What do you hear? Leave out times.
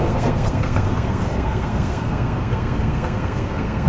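Electric commuter train running, heard from inside the carriage.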